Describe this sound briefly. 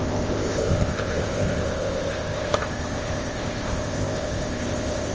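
A vehicle running.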